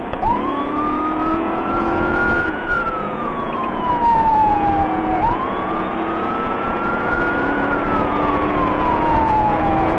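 Police car siren on a slow wail, starting about half a second in and sweeping up and then down twice, each rise and fall taking about five seconds. Beneath it run the patrol car's engine and road noise as it drives.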